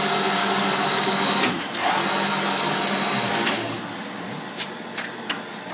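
Deckel FP-4M milling machine's table power feed running with a steady whine. It breaks off briefly about one and a half seconds in, resumes, then stops about three and a half seconds in, leaving a quieter machine hum with a few light clicks.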